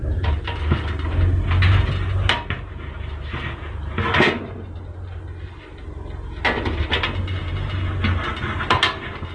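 Hands fitting wires and parts to a sheet-metal battery charger panel and cabinet: a handful of sharp clicks and knocks, with rustling handling noise, over a low steady hum.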